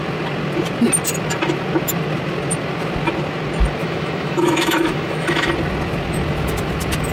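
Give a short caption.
Scattered light metallic clicks and clinks of small metal parts being handled, some in quick clusters, over a steady low hum.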